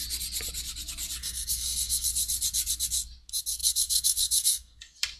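Sandpaper rubbing back and forth over a cured water-washable resin 3D print, faint quick strokes, smoothing the edges of the part. The strokes pause briefly about three seconds in, start again, then end with a couple of single strokes.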